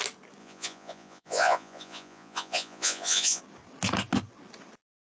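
Irregular small clicks and short rustles close to the microphone, with a cluster of heavier knocks about four seconds in.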